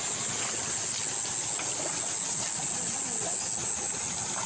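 A chorus of insects chirring in a steady, shrill, high-pitched drone, with a few faint soft clicks under it.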